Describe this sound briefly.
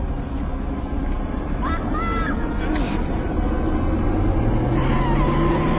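Film sound mix: a dense low rumble that swells steadily louder.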